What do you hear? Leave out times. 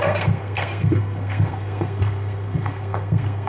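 A spatula folding beaten egg whites into cake batter in a mixing bowl.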